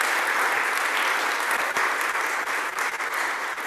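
Audience applauding, steady clapping that eases off slightly near the end.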